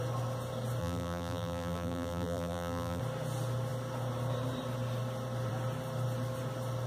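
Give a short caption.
Steady low electrical hum with a faint even hiss underneath.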